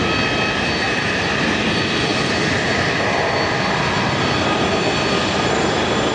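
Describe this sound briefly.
Jet aircraft engines running steadily: a constant rush with faint high whining tones held at one pitch.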